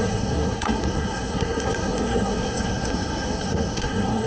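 Honeybee colony in an opened hive, humming steadily, with a few light clicks, the sharpest just under a second in.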